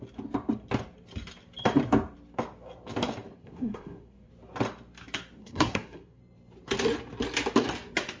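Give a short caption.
Irregular clicks, taps and light rattles of a kitchen faucet's sprayer hose and fittings being handled and fed down through the sprayer base into the stainless-steel sink.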